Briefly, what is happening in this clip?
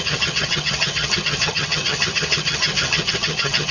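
A 5 hp single-cylinder steam engine running steadily on steam from a vertical boiler. It makes a fast, even beat of exhaust chuffs over a constant hiss of escaping steam.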